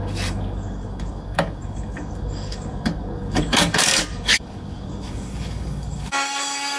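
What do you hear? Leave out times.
Cordless drill at work on timber.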